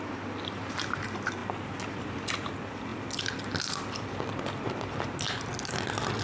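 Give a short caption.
A person eating a rice meal close to the microphone: wet chewing and mouth sounds broken by scattered sharp clicks and crunches.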